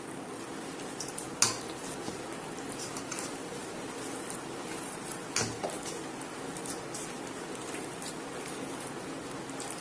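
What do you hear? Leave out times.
A hand kneading a soft, wet batter of palm fruit pulp, banana, flour and grated coconut in a stainless steel bowl: faint wet mixing sounds and small clicks over a steady low hiss.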